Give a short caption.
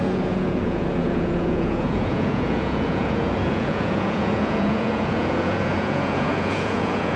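Iveco EuroRider city bus heard from inside, its retarder and driveline giving a whine over the engine and road noise.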